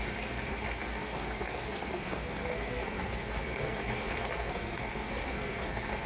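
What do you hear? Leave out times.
A pot of food boiling on an electric stove burner.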